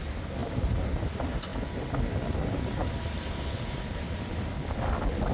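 Wind buffeting the microphone aboard a sailboat under way, an uneven low rumble over a steady rush of noise, with a few faint ticks.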